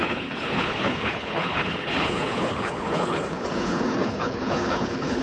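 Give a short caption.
Howrah–Bardhaman EMU local train running past the platform: a steady rumble of coaches with rapid clickety-clack of wheels over rail joints.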